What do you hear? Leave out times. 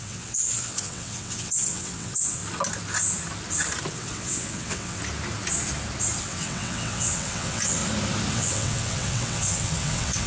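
Crankshaft timing belt pulley, guide and damper being handled and fitted onto the nose of a Ford Focus 2.0 SOHC crankshaft.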